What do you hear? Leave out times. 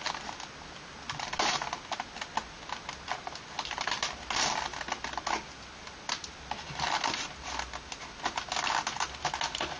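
Hands handling and working open a cardboard retail box with a clear plastic window. It gives irregular clicks, taps and crinkling rustles of cardboard and plastic, with a few sharper snaps.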